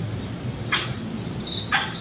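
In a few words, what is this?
ticking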